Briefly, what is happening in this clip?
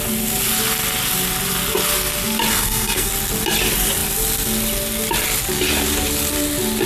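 Fried rice sizzling in a metal wok while a metal spatula stirs and turns it.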